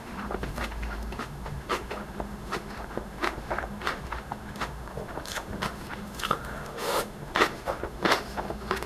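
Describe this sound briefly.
A person chewing crisp stir-fried kimchi: a steady run of crunches and small crackles.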